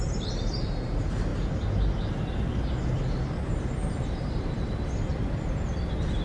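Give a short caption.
Outdoor town ambience: a steady low rumble of distant traffic, with birds chirping in short bursts now and then.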